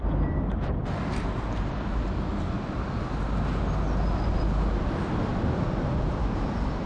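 Diesel being pumped from a forecourt fuel pump into a van's tank: a steady rushing noise with a low rumble, which cuts off near the end.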